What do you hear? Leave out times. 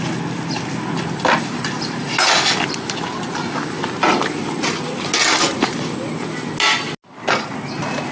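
Metal kitchenware clinking and knocking at irregular intervals, about nine sharp knocks in all, as grilled bread and utensils are handled on a steel tray and grill grate.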